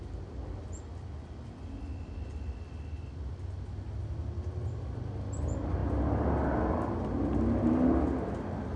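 A passing vehicle's rumble, building from the middle and peaking near the end before easing off. A few faint, short high bird chips.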